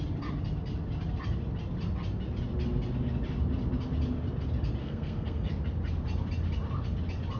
Daan Forest Park, Da'an District, Taiwan - Bird calls
Bird calls, Ecological pool, in the park
26 June 2015, 22:03